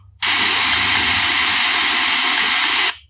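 Softy SBS-10 Bluetooth speaker in FM radio mode playing untuned static, a steady hiss that cuts out briefly twice, about a third of half a second in and again near the end. No station is tuned in, so only static plays.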